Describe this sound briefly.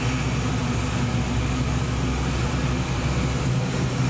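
Fox-body Ford Mustang's engine idling with a steady low note.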